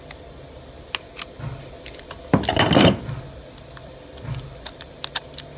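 Small clicks and knocks of a lever grease gun and a metal air-drill gear housing being handled while grease is packed into the gears, with a short, louder clatter about three seconds in.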